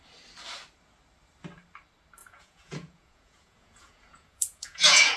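Mostly quiet handling of a bare circuit with a few faint clicks, then near the end a sharp click of a tactile switch and a short recorded sound played through a small speaker on a sound-playback module.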